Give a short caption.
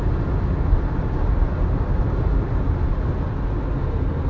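A car driving at a steady speed: a low, even rumble of engine hum and tyre and road noise.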